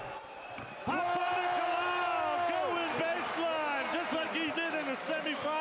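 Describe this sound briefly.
A basketball dribbling on a hardwood court under steady arena crowd noise.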